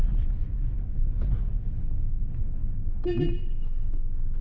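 Steady low rumble of a car heard from inside the cabin, with a short horn toot about three seconds in, a goodbye beep as the car leaves.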